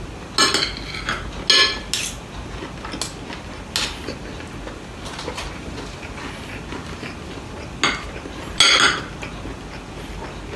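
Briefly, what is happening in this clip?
Metal spoon and fork clinking and scraping against plates and a small dish during a meal, in scattered sharp clinks.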